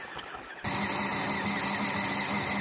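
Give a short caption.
Electric drive motor and gearbox of a 1/12-scale LDRC Unimog RC truck whining as it drives over gravel and dirt.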